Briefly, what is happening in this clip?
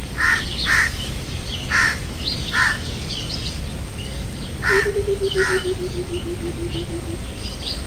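Outdoor ambience: a bird calls repeatedly in short, harsh, caw-like notes, singly, in pairs and in short runs, over a low steady background noise.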